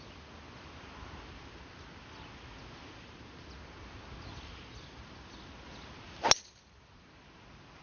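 Golf driver striking a ball off the tee: one sharp crack about six seconds in, a well-struck drive, over faint outdoor ambience.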